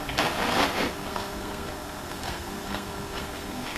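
Paper rustling and light clicks as a hot bag of microwave popcorn is handled and opened, mostly in the first second, with scattered ticks after. A steady low electrical hum runs underneath.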